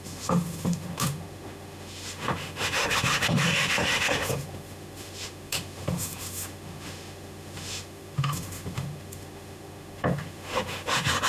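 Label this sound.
knife cutting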